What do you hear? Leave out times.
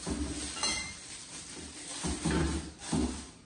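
Groceries being put away into an open refrigerator: bottles and jars set down on the door shelves with several knocks and clinks.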